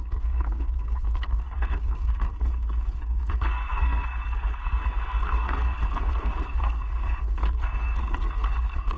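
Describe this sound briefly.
Steady wind rumble on the microphone of a camera riding along on a mountain bike over a dirt and gravel track, with tyre noise and a few sharp knocks and rattles from bumps.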